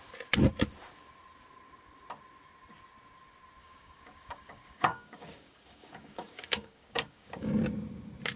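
Suburban RV propane cooktop: a run of sharp clicks from the burner knob and its spark igniter, then, about seven seconds in, a burner catches and its gas flame runs on with a steady rushing sound.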